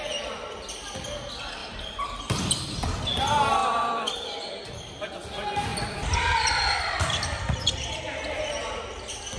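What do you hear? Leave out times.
Volleyball rallies in a gymnasium: repeated sharp hits of the ball on hands and on the hard court, echoing in the hall, with short high shoe squeaks on the floor. Players shout and call out during the play several times.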